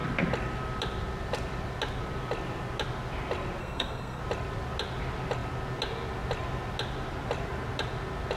Poznam, Mateckiego str, apartment building, underground parking lot - automatic door mechanism
ticking of a automatic door opener. the cracking comes from the planks of the door that had been in the sun and were cooling down.